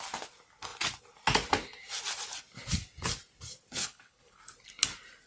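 Paper rustling as a page of a spiral-bound notebook is turned over and pressed flat, heard as a series of short rustles and light taps.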